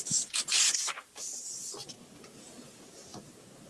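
Pages of a paperback book being flipped, a few quick paper rustles in the first second while searching for a passage, then near silence.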